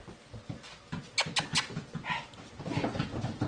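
Rottweiler puppies moving about on a tile floor, with small dog sounds and the patter and scrabble of paws. A few sharp clicks come about a second in.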